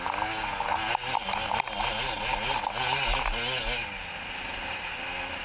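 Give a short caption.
Motocross bike engine heard from the rider's helmet camera, revving up and dropping again and again as it is ridden hard round a dirt track.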